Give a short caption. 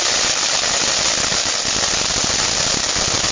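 Ground firework fountains spraying sparks.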